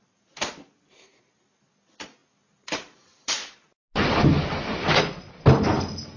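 A few separate sharp knocks, then a loud crash of heavy thuds and clatter lasting about two seconds, loudest near the end of it.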